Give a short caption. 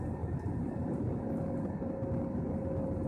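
Airbus A321 cabin noise in flight, heard from a window seat by the wing: the steady roar of the jet engines and rushing air.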